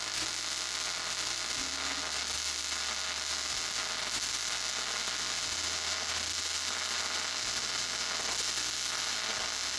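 MIG welder arc running steadily as a fillet weld is laid along a steel lap joint: a continuous, even hiss with no breaks.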